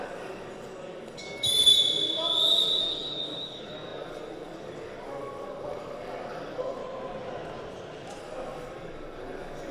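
A loud, shrill, high-pitched signal tone cuts in about two seconds in, holds for about a second and a half and fades over the next two seconds in the echo of a large sports hall, over steady background chatter.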